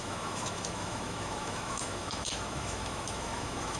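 Aluminium foil tape being handled and pressed by fingers onto the metal edge of an LCD panel frame: faint crinkling with a few sharp little clicks, bunched about two to two and a half seconds in.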